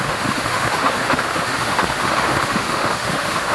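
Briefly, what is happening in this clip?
Honda XRM125 Fi's single-cylinder four-stroke engine running steadily at cruising speed in fourth gear, under a steady rush of wind and road noise on the microphone.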